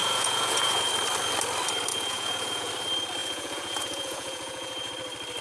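Small vehicle engine running as the vehicle slows down, its beat getting slower and more distinct toward the end as it drops toward idle, with a steady high whine and a few sharp clicks.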